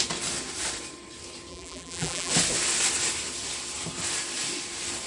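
Rustling and light knocks of items being rummaged and lifted out of a large cardboard box, with the loudest knock about two and a half seconds in.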